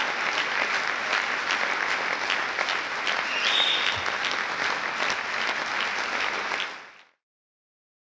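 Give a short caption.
Audience applauding steadily, with a few voices calling out over the clapping.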